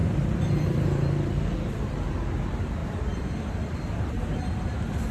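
Steady, low vehicle rumble of engine and road noise.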